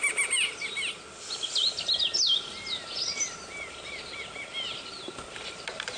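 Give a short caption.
Rufous-winged antshrike singing.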